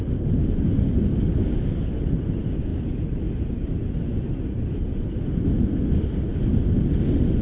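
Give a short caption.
Airflow buffeting the microphone of a handheld camera during paraglider flight: a steady, loud low rumble that swells a little a few times.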